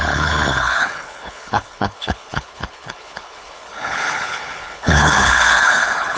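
An old man's breathy laughter: a long exhaled laugh at the start, a run of short chuckles, then a louder breathy laugh about five seconds in.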